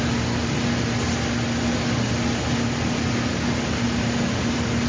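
Floured calamari rings deep-frying in a commercial fryer's hot oil: a steady sizzling hiss, with a steady low hum underneath.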